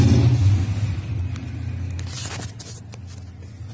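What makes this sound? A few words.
rumble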